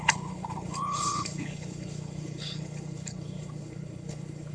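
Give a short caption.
A motor vehicle passing by.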